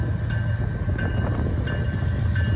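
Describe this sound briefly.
Freight train's diesel locomotives passing close by.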